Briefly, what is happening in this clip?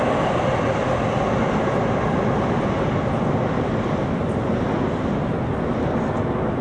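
A train passing on the rail line alongside the park.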